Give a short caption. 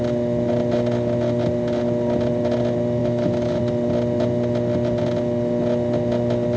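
Steady electric hum of a pottery wheel's motor running, a few even tones held constant without change.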